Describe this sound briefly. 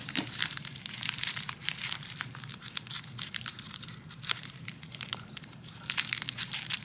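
Plastic bubble wrap being snipped with scissors and crinkled as it is unwrapped from a small bottle.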